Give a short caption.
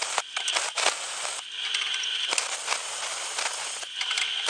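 Handheld plasma cutter cutting through steel plate: a steady hiss of air and arc with crackling clicks. The hiss drops away briefly a few times.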